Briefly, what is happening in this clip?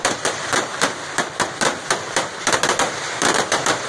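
Fireworks barrage (Kerala vedikettu).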